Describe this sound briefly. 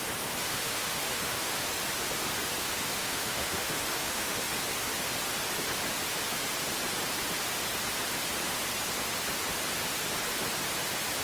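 Loud, steady static hiss that cuts in suddenly, the noise of a blank videotape where the recording has ended.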